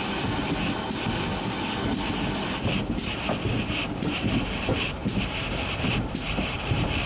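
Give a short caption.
Riding in a carriage behind Great Western small Prairie tank locomotive 5521 on the move: steady train running noise with repeated clicks of the wheels over rail joints.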